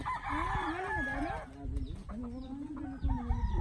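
Chickens clucking, loudest in a flurry during the first second and a half, and a rooster crowing in a long call in the second half.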